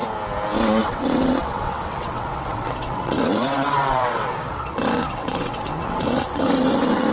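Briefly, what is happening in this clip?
Yamaha dirt bike engine under way, revving up and falling back over and over as the rider works the throttle and gears on a rough trail.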